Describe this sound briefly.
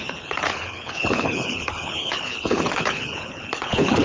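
Fireworks going off: sharp bangs and crackling, over a high whistle that slides down in pitch again and again.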